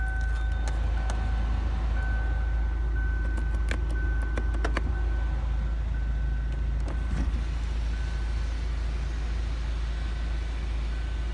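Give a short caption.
Kia Sportage CRDi four-cylinder diesel idling, heard from inside the cabin as a steady low rumble, with a few sharp switch clicks.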